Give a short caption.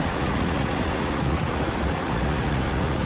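Steady outdoor rumble of vehicle traffic and wind, with a few faint scrapes of a spatula stirring eggs in a cast iron pan.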